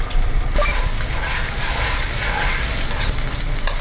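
Beaten egg sizzling in an oiled frying pan, with chopsticks clicking and scraping against the pan as the thin omelette is folded.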